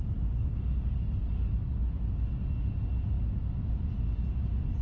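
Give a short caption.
Shinkansen bullet train running at speed, heard from inside the passenger cabin.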